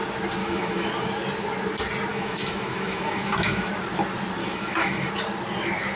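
A handful of small metallic clicks and taps from a safety pin and small pliers being handled while the pin is bent into a fishing hook, the sharpest click about four and a half seconds in. A steady low hum runs underneath.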